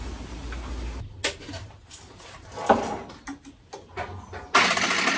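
Clicks and knocks of battery cables and tools being handled at battery terminals, with a low hum that stops about half a second in. Near the end comes a rapid mechanical rattle lasting about a second.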